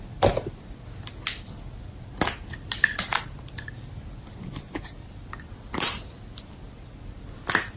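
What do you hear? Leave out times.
Close-up handling of a silicone zipper pouch: scattered crinkles, clicks and scrapes.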